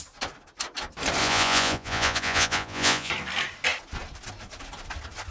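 Wire mesh being handled and fitted onto a wooden frame: sharp clicks with stretches of rustling, scraping noise.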